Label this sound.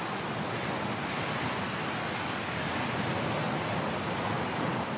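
wind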